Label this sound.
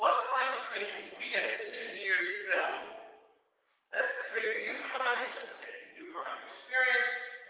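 speech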